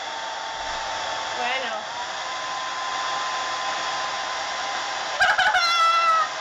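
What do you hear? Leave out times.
Handheld hair dryer running steadily: a constant rush of air with a steady motor whine.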